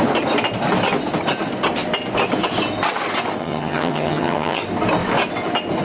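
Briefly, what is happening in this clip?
Furniture and household objects in a room rattling, knocking and clinking without a break under strong, continuous earthquake shaking.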